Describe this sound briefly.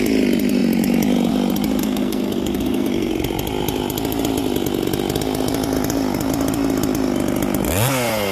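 Neo-tec NS892 two-stroke chainsaw idling.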